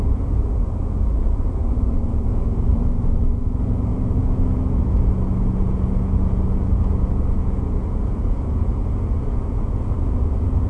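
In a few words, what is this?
car engine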